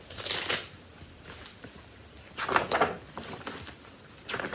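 Pages of a hardcover picture book being opened and turned by hand: three short rustles, about half a second in, around the three-second mark and near the end.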